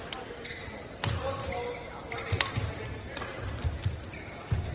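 Badminton rally: shuttlecock struck by rackets with sharp cracks about every second, among thudding footfalls and brief shoe squeaks on the court.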